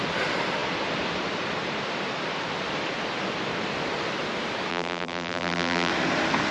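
Steady rushing of ocean surf breaking on the rocks below a sea cliff, an even wash of noise that grows slightly louder and fuller about five and a half seconds in.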